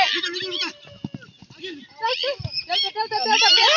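Several people shouting and calling out at high pitch, without clear words. It eases off about a second in and rises again into a louder burst of yelling near the end.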